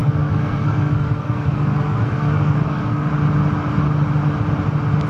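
Steady low hum with two fainter steady tones above it over an even rushing noise; it holds the same level throughout.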